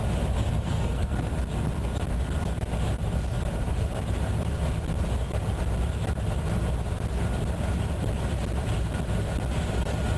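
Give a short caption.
DXC-class diesel-electric locomotive under way, heard from the cab: a steady, loud low rumble of the diesel engine and the wheels running on the rails.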